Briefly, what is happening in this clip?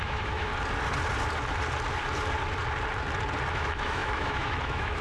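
Gravel-bike tyres rolling over a gravel road with wind buffeting the microphone: a steady low rumble under an even gritty hiss, with a faint constant hum on top.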